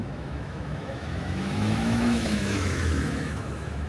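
A car driving past close by, its engine and tyre noise swelling to a peak about two seconds in and then fading away.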